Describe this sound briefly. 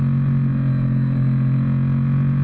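Motorcycle engine heard from on the bike, pulling through the gears.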